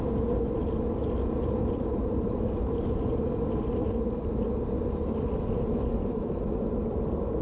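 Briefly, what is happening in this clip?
Steady wind rumble buffeting the microphone of a bicycle-mounted camera on a fast downhill run, mixed with tyre noise on the asphalt.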